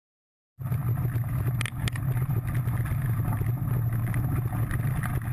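Wind buffeting the microphone of a camera on a moving mountain bike, a steady low rumble that starts suddenly about half a second in, with a few sharp rattles from the bike on the dirt trail about one and a half seconds in.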